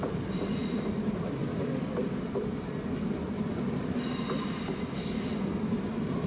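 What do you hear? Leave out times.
SBB passenger coaches rolling slowly through the station, their steel wheels squealing on the rails in repeated high-pitched episodes over a steady rumble, with scattered clicks over rail joints.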